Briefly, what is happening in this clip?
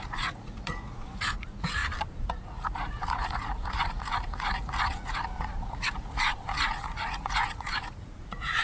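Arrowroot-flour batter being stirred and mixed in a bowl as water is worked in: a dense, uneven run of small clicks and scrapes, starting after a short pause.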